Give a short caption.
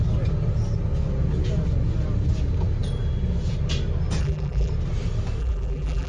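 Interior running noise of a New Routemaster hybrid double-decker bus heard from the upper deck: a steady low drone from the driveline and road.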